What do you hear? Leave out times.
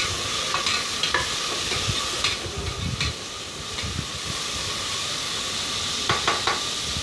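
Chopped tomatoes, onions and green chillies sizzling in oil in an aluminium pressure cooker as they are sautéed to soften, with a few sharp clicks and scrapes of stirring against the pot.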